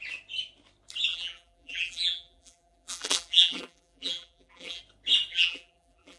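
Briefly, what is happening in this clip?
Close-up crunching of crisp kerupuk (fried Indonesian crackers) being bitten and chewed: a rapid, irregular series of sharp crackles.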